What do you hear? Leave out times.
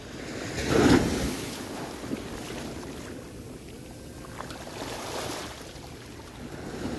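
Ocean surf washing up the beach, in swells that rise and fall.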